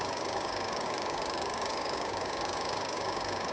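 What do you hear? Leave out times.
16mm film projector running steadily: an even, unchanging mechanical noise with a faint low hum.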